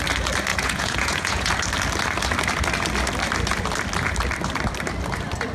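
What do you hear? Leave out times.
Audience applause.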